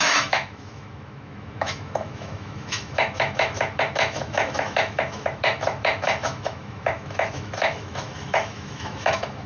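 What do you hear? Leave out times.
Kitchen knife slicing red onions on a plastic cutting board.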